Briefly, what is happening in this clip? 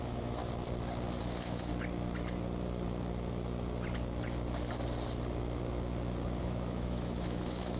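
Nest-camera microphone ambience.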